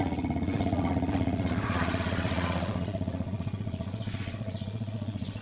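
Asian elephants rumbling: a steady low, pulsing drone that slowly fades in the second half.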